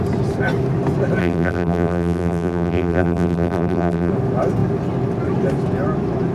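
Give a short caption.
Steady cabin drone of an Airbus A330-200 taxiing, heard from a window seat: engines at low power and cabin air, with a constant hum at one pitch and no spool-up. Faint passenger voices sit under the drone.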